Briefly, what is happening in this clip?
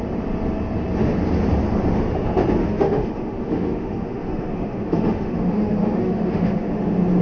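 Kobe Electric Railway electric commuter train running between stations, heard from inside the rear car. It makes a steady rumble of wheels on rail with a low hum, and the odd sharp click as the wheels cross rail joints.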